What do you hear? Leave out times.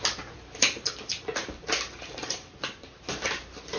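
Scissors snipping and a plastic Hello Panda cookie bag crinkling as it is cut and pulled open.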